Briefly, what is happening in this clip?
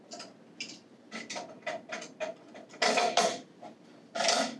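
Metal hand tools and fittings clinking and clanking against the brass and iron pipe trim of a sprinkler alarm check valve as a pressure gauge is tightened on with pliers. The sounds come as irregular sharp clanks, about five louder ones with lighter ticks and scrapes between.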